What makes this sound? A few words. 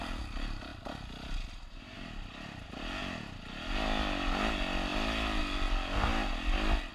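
dirt bike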